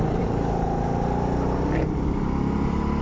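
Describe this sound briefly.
Go-kart engine running steadily at high revs, close to the driver.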